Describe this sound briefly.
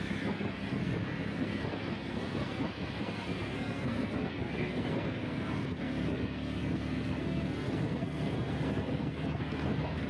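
Steady engine and road noise from inside a moving vehicle travelling at road speed, with a low engine hum that drifts slightly in pitch and wind rushing over the microphone.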